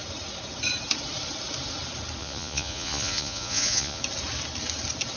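A large meat-and-vegetable pancake frying in oil in a pan, sizzling faintly and steadily, with a few light scrapes and taps as a wooden spatula presses and lifts it.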